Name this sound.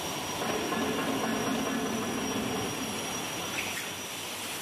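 forging hammer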